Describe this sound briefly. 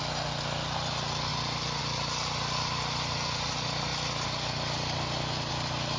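MH610 power weeder's small air-cooled engine running steadily under load as its rotary tines churn through the soil.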